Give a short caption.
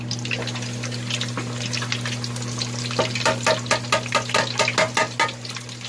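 Pork hock deep-frying in a pan of hot oil: steady fine crackling and bubbling.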